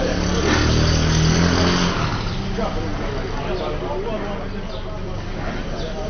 Pjazza Indipendenza, Victoria, Malta - street cafe ambience
street cafe, Pjazza Indipendenza, Victoria, Malta, people talking, a truck collects glass for recycling, quite rare in Malta. But this is Gozo.
(SD702, DPA4060)
4 April, ~16:00